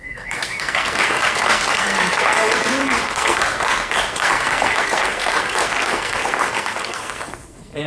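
Audience applauding with some cheering, and a whistle as the clapping begins; the applause dies away near the end.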